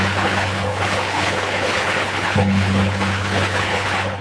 in a small alley, temple festivals, The sound of firecrackers and fireworks
Sony Hi-MD MZ-RH1 + Sony ECM-MS907
Da’an District, Taipei City, Taiwan, February 2012